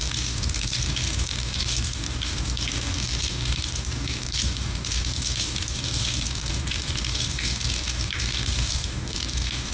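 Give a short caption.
Tap water running into a sink and splashing over a fabric sample rinsed by gloved hands.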